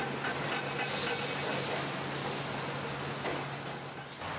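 Wood chip unloading machinery at work: a steady low hum with hiss and a rapid rattling clatter that fades after the first second or two, cut off abruptly near the end.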